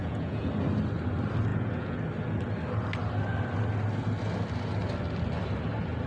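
A steady low engine-like rumble, with two sharp clicks: one about halfway through and a louder one near the end.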